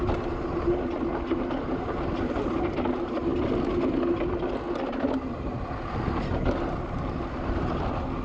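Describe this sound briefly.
Trek Slash full-suspension mountain bike riding down a dirt trail: continuous tyre noise and rattling of the bike over the ground, with a steady buzzing drone that comes and goes and scattered knocks from bumps.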